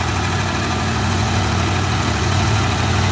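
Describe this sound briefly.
Swaraj 744 FE tractor's three-cylinder diesel engine running steadily under load while pulling a planter, getting steadily louder as it draws near.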